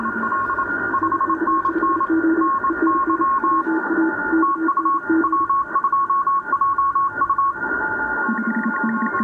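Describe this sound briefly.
Several Morse code (CW) signals keying at once from a Kenwood TS-590SG transceiver's speaker on the crowded 40-metre band: overlapping on-off beeping tones at different pitches.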